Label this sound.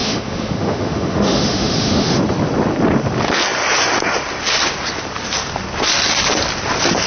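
spray can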